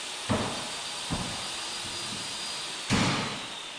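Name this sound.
flooring nailer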